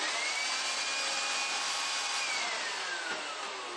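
Small corded electric hand blower switched on, its motor whine rising as it spins up, then running steadily with a loud rush of air. About two and a half seconds in the whine begins to fall steadily as the blower is switched off and winds down.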